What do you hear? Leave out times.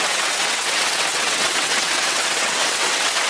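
Heavy thunderstorm downpour falling steadily: a dense, even hiss of rain without a break.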